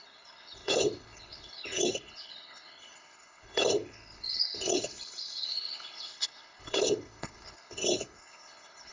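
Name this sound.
bricks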